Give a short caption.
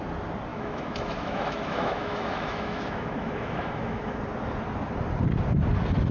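Wind buffeting the camera microphone in low, rumbling gusts that come and go in several bouts.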